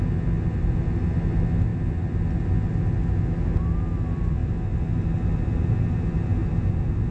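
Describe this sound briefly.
Airbus A321-200 jet engines running during the climb after takeoff, heard inside the passenger cabin: a steady, loud deep rumble with a few steady hum tones on top.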